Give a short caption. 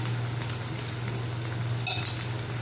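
Batter-coated mango fish (topse) deep-frying in hot oil in a kadai: a steady sizzle and crackle with sharp pops scattered through it. The sizzle starts as the fish go into the oil, over a steady low hum.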